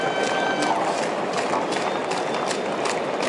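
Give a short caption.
Stadium crowd clapping, with many separate sharp claps standing out over a steady crowd noise.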